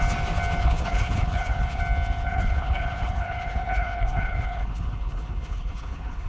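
Steam train hauled by tank locomotives C11 325 and C12 66 drawing away, its wheels rumbling and clattering on the rails and fading. A steam whistle blows one long, steady blast that cuts off about four and a half seconds in.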